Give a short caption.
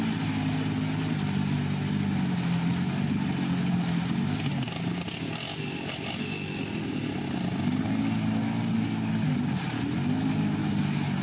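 ATV engine running under load as the quad churns through deep mud and water, its revs rising and falling again and again as the rider works the throttle.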